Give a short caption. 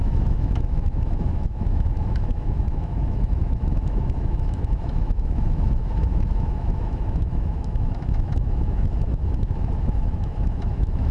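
Wind rushing over a wing-mounted camera's microphone on a hang glider in flight: a loud, steady low rumble, with a faint steady whistle running under it.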